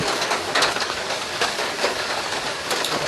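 Rain falling steadily: a faint, even hiss with a few scattered light ticks.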